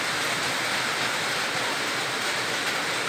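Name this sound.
rain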